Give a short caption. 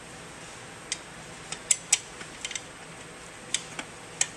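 Irregular sharp metallic clicks and clinks of a hand wrench working the bolts at the back end of an electric pump motor as they are tightened snug, over a steady low hum.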